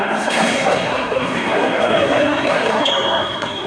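Students shouting and chattering in a sports hall, with a ball bouncing on the gym floor and a brief high squeal about three seconds in.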